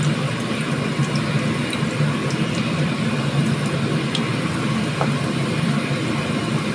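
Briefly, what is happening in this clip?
Egg-coated potato fritters (perkedel) sizzling steadily in hot oil in a frying pan, with a few light clicks of a wooden spatula turning them, over a steady low hum.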